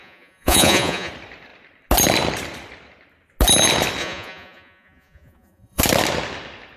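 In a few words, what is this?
pistol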